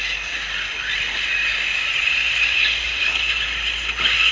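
Several 1:8 brushless electric RC buggies and short-course cars running on a dirt track: a steady high-pitched whine of electric motors and drivetrains, with a faint rise in pitch now and then as cars accelerate.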